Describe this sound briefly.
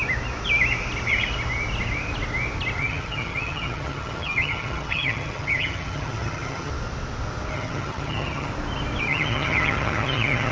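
A songbird singing in bouts of quick chirping notes.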